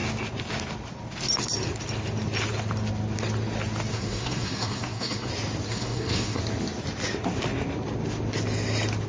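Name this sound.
dog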